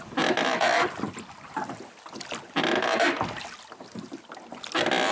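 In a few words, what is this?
oars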